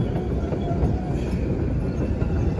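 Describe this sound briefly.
R62A New York City Subway train running in on elevated track.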